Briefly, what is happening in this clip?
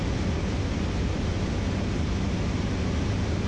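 Cessna 152's four-cylinder Lycoming engine and propeller giving a steady, even drone, mixed with airflow noise, heard inside the small cabin.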